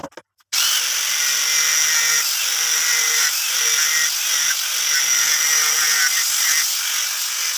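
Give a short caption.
A handheld electric power tool running in three bursts.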